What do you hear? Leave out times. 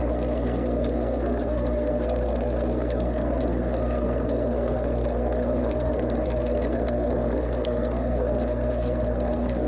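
Aquarium sponge filter bubbling steadily, air from the pump rising and breaking at the water surface in fine little pops, over a low steady hum.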